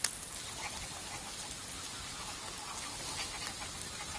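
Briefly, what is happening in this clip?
Ducks and geese calling now and then over a steady hiss of rain, with a few sharp ticks of drops hitting close by.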